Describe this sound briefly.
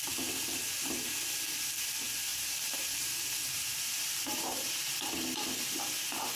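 Chopped onion sizzling in hot mustard oil in a nonstick frying pan.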